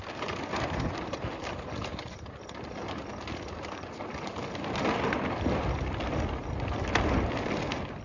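Heavy plastic silage bag rustling and crackling as its end is rolled up and twisted by hand, louder in the second half.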